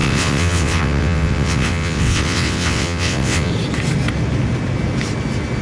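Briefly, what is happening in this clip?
A sheet of paper being handled, folded and creased by hand.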